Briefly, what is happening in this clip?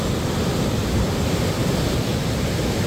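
Rough surf stirred up by a passing typhoon, breaking and washing up a sandy beach.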